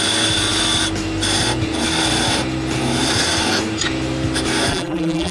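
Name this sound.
wood lathe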